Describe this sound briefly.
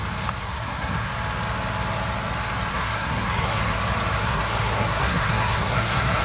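Diesel engines of several tractors hitched in a line run hard together, hauling a loaded sugarcane trolley out of wet mud. The low, steady rumble grows gradually louder.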